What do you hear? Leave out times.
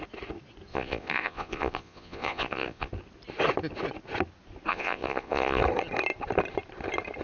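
Indistinct low conversation among a few people, broken by short clicks and knocks from food and plates being handled.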